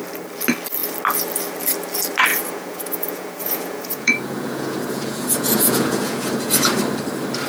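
Wooden spoon stirring oat flour and carrot purée into a stiff dough in a glass bowl, faint overall. Four sharp clinks as the spoon knocks the glass, then soft scraping and mashing that stops abruptly near the end.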